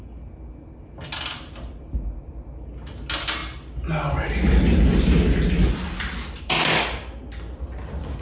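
Workshop handling noises: a handful of separate metal clanks and knocks, as of tools and parts being picked up and set down, with a longer rumbling shuffle in the middle and the loudest sharp clack about six and a half seconds in.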